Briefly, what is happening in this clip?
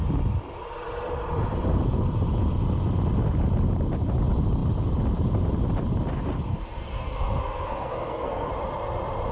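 Wind buffeting the microphone of a camera on a moving electric fat-tyre bike, mixed with tyre and road noise.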